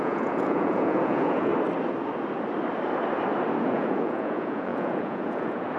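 Jet airliner engines running, a loud, steady rush of noise that swells slightly about one and a half seconds in.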